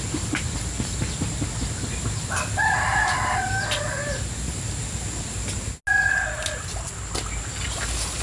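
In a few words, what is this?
rooster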